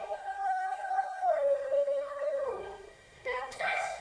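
A single long wolf-like howl, held for over two seconds, wavering and then sliding down in pitch before it breaks off.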